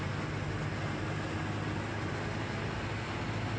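Diesel truck engine running steadily at road speed with tyre and road noise, heard from inside the cab.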